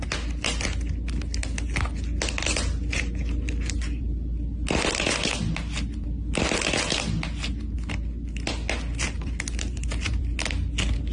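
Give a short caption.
A dried clay shell crackling as fingers squeeze and crush it: dense, sharp little snaps.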